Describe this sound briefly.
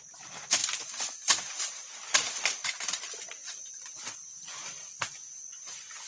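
Leaves and vines rustling, crackling and snapping in irregular bursts as climbing patastillo vines are pulled down out of the brush.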